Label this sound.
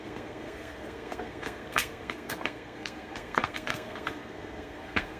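bath bombs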